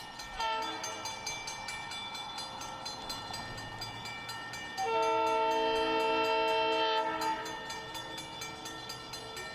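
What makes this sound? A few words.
train horn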